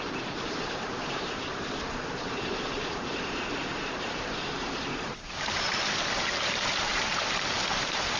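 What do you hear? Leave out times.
Small forest waterfall.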